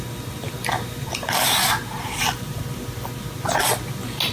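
Toddler eating soft fruit with his fingers: faint wet chewing and mouth smacks with small clicks, and a short louder noise about one and a half seconds in.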